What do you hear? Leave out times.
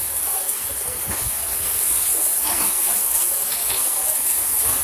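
Heavy rain pouring steadily in a storm.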